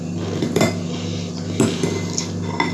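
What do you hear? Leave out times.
A metal fork clinking and scraping irregularly against a ceramic bowl, with chewing, while french fries are eaten from it. A steady low hum runs underneath.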